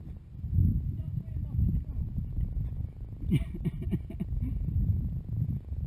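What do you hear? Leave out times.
A ridden horse's hooves on a forest track, under a low, uneven rumble of movement noise on the microphone.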